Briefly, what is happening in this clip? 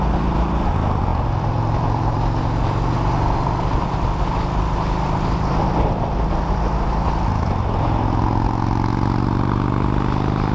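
Sport motorcycle riding at speed with its engine running, heard from the rider's seat with wind rushing over the microphone.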